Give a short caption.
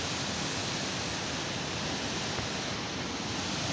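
Steady rushing of a mountain creek running over rocks.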